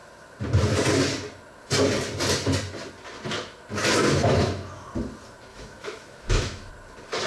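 Rummaging in a low kitchen cupboard: several irregular bursts of knocking and rustling as items are moved, with a single sharp knock about six seconds in.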